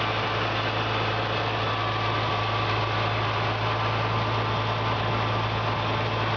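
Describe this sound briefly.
International Harvester 460 gas tractor's six-cylinder gasoline engine idling steadily.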